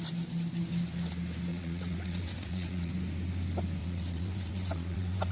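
A steady low hum from an unseen motor or engine drops to a lower pitch about a second in. Over it come faint scattered ticks and rustles as junglefowl peck and scratch in dry leaf litter. There is no crowing.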